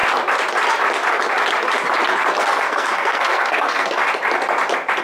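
A small group of people applauding, with voices mixed in. The clapping dies away about a second before the end.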